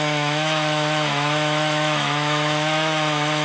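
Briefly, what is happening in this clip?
Chainsaw mill ripping lengthwise through a log, the saw's engine held at full throttle with a steady, slightly wavering note under cutting load. The chain is on its fourth such cut and may be getting a little dull.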